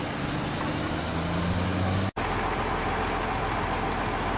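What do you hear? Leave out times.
Fire tanker truck's engine revving up.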